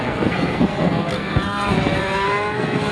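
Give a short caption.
A Wiplash Gasser RC helicopter flying under power, its petrol engine and roughly 1.7 m rotor running steadily.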